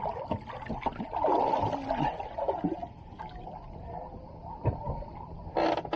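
Seawater splashing and lapping around a sailboat's stern swim ladder, with the strongest splashes about one and a half to two and a half seconds in. A short scuffing noise comes near the end.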